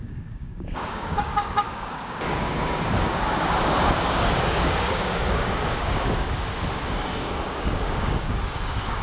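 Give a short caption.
Street traffic with cars passing on a town road.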